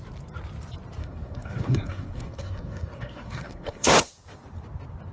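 A pet corrector can of compressed air fired once: a single loud, short hiss about three and a half seconds in. It is a startling blast of air meant to stop a dog biting its leash.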